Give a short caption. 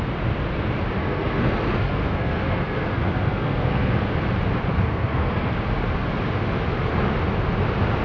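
Wind buffeting the microphone over the rush of surf and boat wake, a steady noise with no clear engine note.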